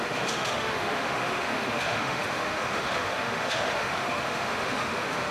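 Steady running noise of parked fire engines, with a few short clicks and a louder clank a little before three and a half seconds in.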